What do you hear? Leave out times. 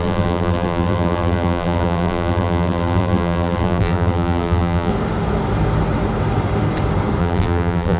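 Steady whirring fan hum, with a few small sharp clicks of tools being handled and set down on the bench.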